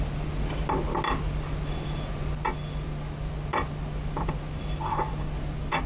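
Light, irregular clicks and taps of the small metal and wooden parts of a miniature hammer knocking together as they are handled and fitted, about seven in all. A steady low hum runs underneath.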